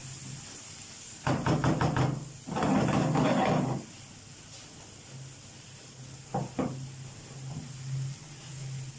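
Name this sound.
frying pan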